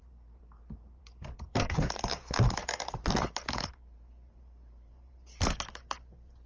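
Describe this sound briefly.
Loud crackling scrapes and knocks of something rubbing and bumping right against the microphone.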